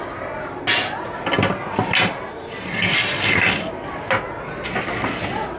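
Wooden frame pieces being handled and set down on a concrete floor: about four sharp wooden knocks, the loudest a little over one and a half seconds in.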